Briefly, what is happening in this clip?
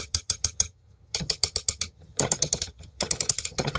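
Foil bag of tortilla chips crinkling as the chips are shaken out and clatter into a ceramic dish.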